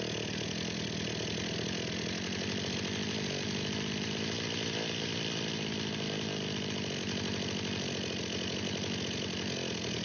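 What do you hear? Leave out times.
Two-stroke chainsaw engine idling while its carburettor's low idle-speed screw is turned up to stop it stalling after starting.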